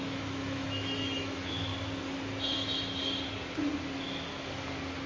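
Factory machinery conveying cement and lime powder, running with a steady hum: a constant low drone with a steady mid tone over it, and faint high-pitched whines that come and go.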